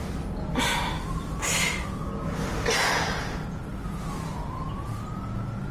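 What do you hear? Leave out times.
A woman's heavy breathing.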